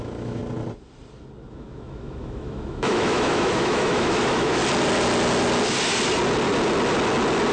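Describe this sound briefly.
Loud, steady noise of an AC-130 gunship's four turboprop engines and propellers, in several spliced stretches that cut off and change abruptly.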